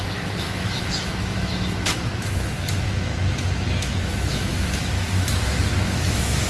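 Steady low outdoor rumble with a few faint scattered clicks, growing slightly louder toward the end.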